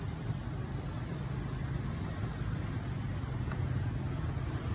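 Steady low rumble and hiss of street traffic, with a constant engine-like hum underneath.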